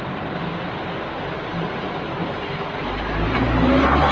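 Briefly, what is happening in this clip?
Heavy diesel vehicles running at a gravel yard: dump trucks driving past.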